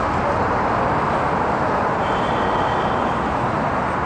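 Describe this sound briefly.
Steady city traffic noise: a constant wash of passing cars on the surrounding roads.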